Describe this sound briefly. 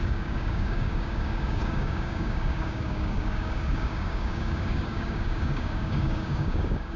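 Komatsu PC220 LC excavator's diesel engine running steadily at close range, a constant deep rumble with a steady engine tone.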